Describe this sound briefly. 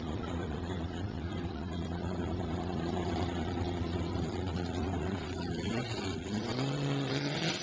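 Four-cylinder pulling garden tractor engine running steadily.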